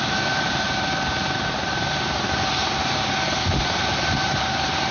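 Air ambulance helicopter, an MD 902 Explorer, running on the ground: a steady high turbine whine over constant noise.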